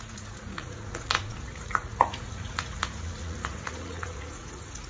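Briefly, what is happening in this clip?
Marinated chicken pieces deep-frying in hot oil as they are slipped into the pot: dense crackling and popping.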